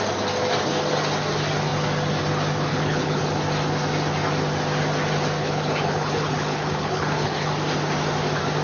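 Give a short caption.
Aquarium filtration running: a steady rush of moving water with a low, even pump hum.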